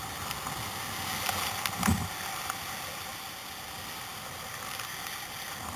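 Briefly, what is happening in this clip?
Rough sea and breaking whitewater washing around a kayak, with a few sharp thumps of water against the hull.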